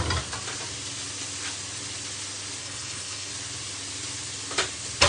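Sirloin steaks sizzling steadily in a frying pan. A short clatter comes right at the start, and two sharp knocks near the end.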